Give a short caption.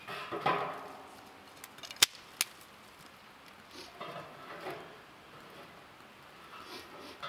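A stick scraping and knocking inside a stainless steel fire pit as smouldering embers are stirred.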